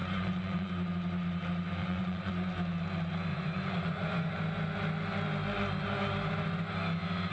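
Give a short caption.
Multirotor drone's motors and propellers humming steadily at a held pitch in hover and slow flight, heard loud and close from the camera on board.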